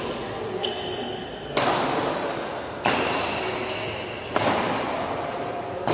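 Badminton rackets striking a shuttlecock in a fast doubles rally, a sharp smack about every one and a half seconds, each echoing in the hall. Between the hits, shoes briefly squeak on the court floor.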